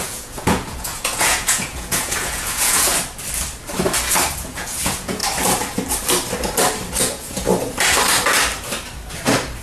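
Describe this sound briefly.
Trading-card packs being torn open and the cards handled: irregular crinkling, tearing and rustling of the pack wrappers, with clicks and taps of cards being slid and squared. There are louder bursts of rustling at several points.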